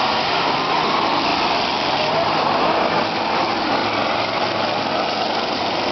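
Engines of several demolition-derby cars running hard around the track, a loud, steady, dense engine noise with no break.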